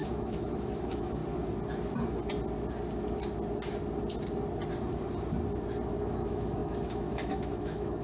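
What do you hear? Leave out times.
Raw shrimp being peeled by hand over a stainless steel colander: scattered light clicks and taps as shrimp and shells knock against the metal.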